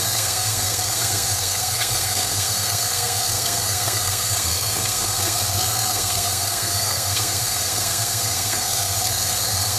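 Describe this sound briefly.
Bathroom sink tap running, a steady, even rush of water.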